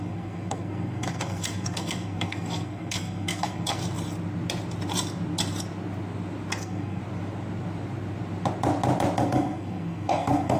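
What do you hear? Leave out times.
A spoon scraping and clicking against a clear plastic container as crushed green chili and onion paste is scooped into a plastic bowl of mashed potato.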